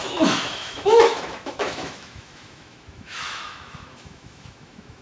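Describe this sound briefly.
Knocks and thumps as a large tape-wrapped cardboard parcel is carried in and set down on a desk.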